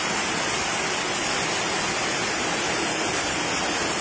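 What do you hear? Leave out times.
Muddy flash-flood water rushing steadily, an even, unbroken noise.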